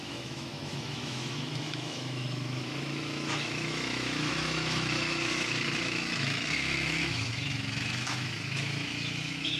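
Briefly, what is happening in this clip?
An engine running loudly, its pitch rising and falling.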